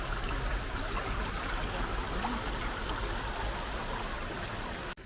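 Small shallow stream running over stones, a steady even rush of water. It cuts off suddenly about five seconds in, giving way to quieter outdoor sound.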